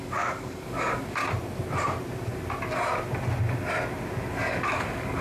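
A woman breathing hard in a string of short, sharp breaths, about two a second, from the exertion of dumbbell cleans and presses.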